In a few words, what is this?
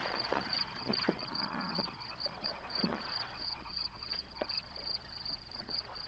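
cricket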